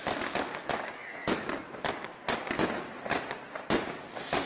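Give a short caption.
Fireworks display.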